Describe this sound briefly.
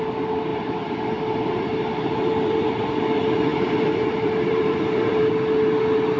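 Heavy American conventional diesel truck approaching slowly up the road, its engine drone carrying a steady whine that grows louder as it nears. A few lighter vehicles pass by with brief swells of sound along the way.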